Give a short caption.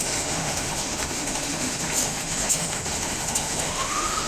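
Thick kofta curry gravy simmering in a pan on a gas stove: a steady low hiss with a few faint pops scattered through it.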